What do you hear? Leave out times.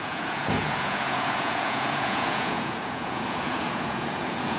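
Classic 1960s Mercedes-Benz coupé driving toward the listener, its engine and tyre noise growing louder as it approaches.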